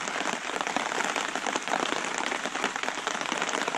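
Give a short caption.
Heavy rain falling, a dense steady hiss full of sharp pattering drops.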